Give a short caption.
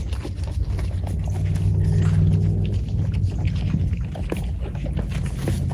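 Horses munching sweet feed, with many small crunching ticks, over a low steady hum.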